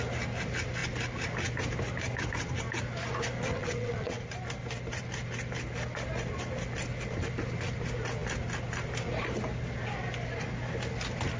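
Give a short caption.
Knife working through a sea bass on a cutting board.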